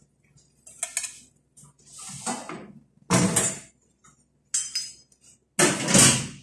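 A frying pan and metal cooking utensils clattering on a gas stove as they are handled and set down: a series of separate scrapes and knocks, the loudest about three and five and a half seconds in.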